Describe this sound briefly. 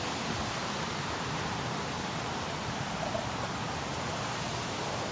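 Steady, even outdoor rushing noise with no distinct events.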